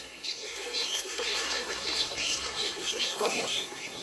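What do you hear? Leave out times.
A chorus of caged songbirds in a bird shop: many short, high chirps and whistles overlapping.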